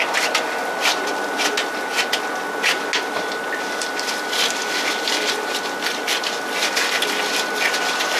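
Gloved hands pressing and patting a ball of raw ground beef: scattered soft irregular pats, squishes and small clicks.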